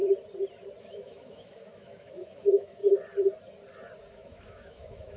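Southern coucal giving its deep booming coop-coop call: the last few notes of one series at the start, then three low hoots in quick succession about three seconds in, over a steady chorus of insects.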